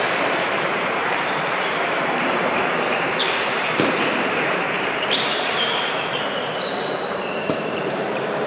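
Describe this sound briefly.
Sharp clicks of a table tennis ball hitting bats and table in a short rally, over the steady din of a large hall full of other matches and voices.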